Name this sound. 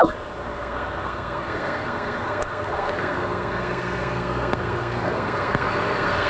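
child voice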